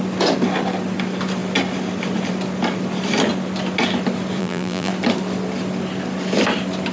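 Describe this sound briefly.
Cut hot dog pieces dropping into a stainless steel bowl, making irregular light clinks and taps, with a faint steady hum underneath.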